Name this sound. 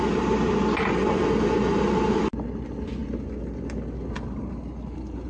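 electric kettle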